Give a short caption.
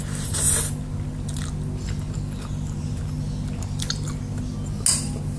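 Close-up chewing and mouth sounds of someone eating instant fried noodles with vegetables.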